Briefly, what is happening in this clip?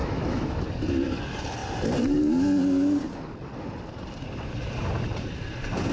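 Dirt bike engine revving up and down as the throttle is opened and closed on a trail ride, over steady rushing noise.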